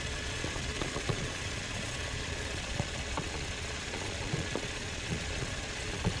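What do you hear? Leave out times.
Scattered plastic clicks and knocks as hands work a car's headlight assembly loose.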